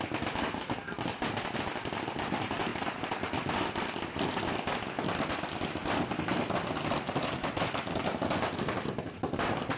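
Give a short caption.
A long string of firecrackers going off in a rapid, continuous chain of sharp bangs, with a few brief breaks.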